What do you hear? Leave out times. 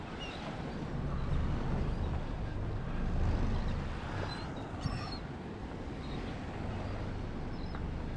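Wind buffeting the microphone and choppy sea water sloshing around a small boat. Faint, short, high calls of seabirds are scattered throughout.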